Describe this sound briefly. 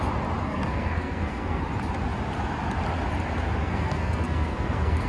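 Steady outdoor city noise: a hum of road traffic with a low rumble underneath and no distinct events standing out.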